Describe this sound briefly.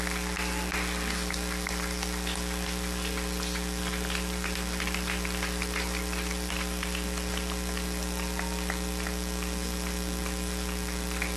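Steady electrical mains hum, the low buzz of the recording or playback chain, with scattered faint clicks.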